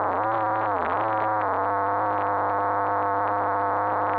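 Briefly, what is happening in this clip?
RC car motor whining, muffled by the sealed action-cam housing.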